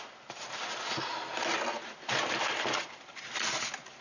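Cardboard lid of a model kit box being worked loose and lifted off, with a few rustling, scraping bursts of cardboard on cardboard. The last scrape comes about three and a half seconds in, and then it goes quiet.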